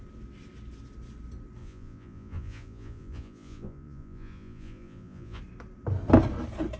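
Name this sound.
wooden tray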